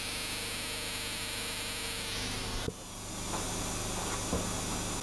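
A spark plug fired continuously by a 12-volt high-voltage ignition module: the spark across the gap makes a steady, noisy hiss-buzz. It stops a little under two and a half seconds in, followed by a sharp click, leaving a faint steady hum.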